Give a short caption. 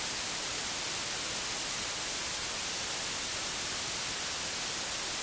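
Loud, steady static hiss like white noise, unchanging throughout, with nothing else heard. It matches a corrupted stretch of the recording.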